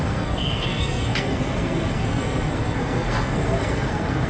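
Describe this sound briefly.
Busy street background.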